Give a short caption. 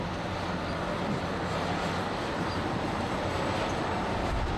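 Diesel engines of a dump truck and a crawler bulldozer running steadily as the truck's raised bed tips out a load of dirt and rock. The steady rumble carries scattered knocks and clatter.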